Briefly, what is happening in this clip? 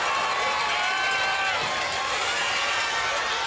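Football crowd cheering and shouting, many voices overlapping.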